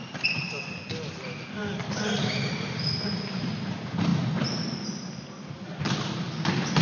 maj, Belgrade - Fudbalska sala (Football hall)
15 June